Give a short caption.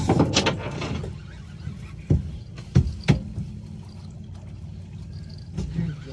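A steady low hum from the fishing boat, with scattered sharp knocks and thumps of gear being handled on deck.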